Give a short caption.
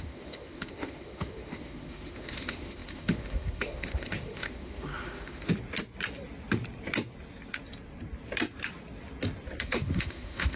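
Hand staple gun firing repeatedly into pond underlay.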